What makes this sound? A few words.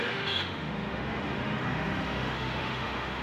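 car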